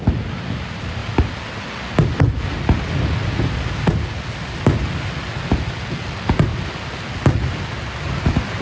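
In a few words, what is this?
fireworks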